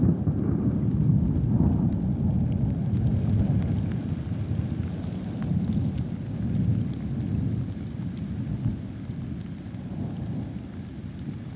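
Rain falling onto a muddy puddle and wet ground, the drops pattering over a deep, continuous rumble that eases off over the last few seconds.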